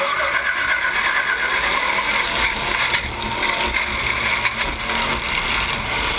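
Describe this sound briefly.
Demolition derby car's engine running loud through open exhaust stacks poking up through the hood, heard from inside the car, revving up and down as it drives.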